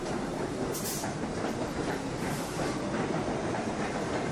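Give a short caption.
Subway train departing: two steady tones.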